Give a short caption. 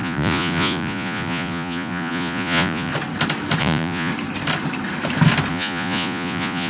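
Eating sounds: chewing and mouth noises as rice and roast chicken are eaten by hand, heard as scattered short clicks and smacks over a steady background hiss.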